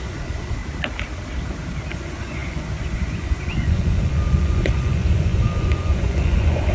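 Open-air field ambience with a low wind rumble on the microphone. It is broken by a sharp crack about a second in and a fainter crack near five seconds. Two short beeps at the same pitch sound around five and six seconds.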